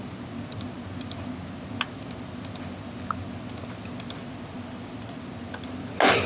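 Computer mouse clicking: a few faint, scattered clicks, then one much louder sharp click about six seconds in.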